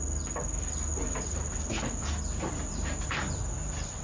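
Insects droning steadily at a high pitch in dense tropical vegetation, with short falling chirps repeating about once a second.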